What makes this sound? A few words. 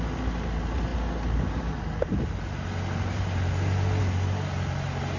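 jeep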